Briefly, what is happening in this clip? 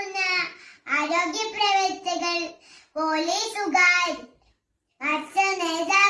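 A small girl's voice reciting in Malayalam in short, high-pitched phrases.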